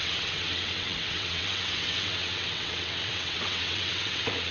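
Compressed-air spray gun hissing steadily as it sprays clear coat onto a car door at strong air pressure, with a steady low hum underneath.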